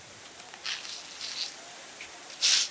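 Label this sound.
fruit handling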